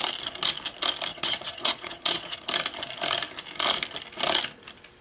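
Ratcheting screwdriver clicking in short rhythmic bursts, about three a second, as a screw is driven into a ring amplifier's housing; the clicking stops about four and a half seconds in.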